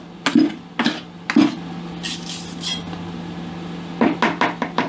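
A mixing tool stirring thick grout in a plastic bucket, knocking against the bucket three times, then scraping, then a quick run of taps near the end. A faint steady hum runs underneath.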